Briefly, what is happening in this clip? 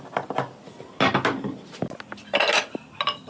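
Hand tools knocking and clinking as they are handled: irregular sharp strikes, a few of them ringing briefly.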